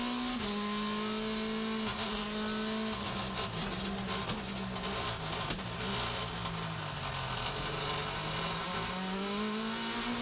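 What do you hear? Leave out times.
Mini John Cooper Works WRC's turbocharged 1.6-litre four-cylinder engine heard from inside the cockpit, revving hard and climbing in pitch through quick upshifts, with the revs falling away a couple of times under braking and downshifts before rising again.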